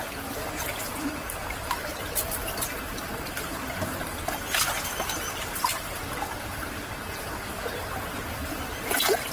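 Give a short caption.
Shallow stream water trickling.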